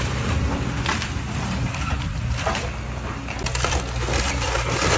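Caterpillar tracked excavator running as it tears into a house's wooden frame: wood cracking and splintering and debris crashing down over the steady engine, the cracks thickest about four seconds in.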